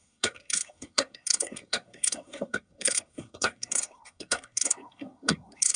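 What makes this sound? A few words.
ratchet wrench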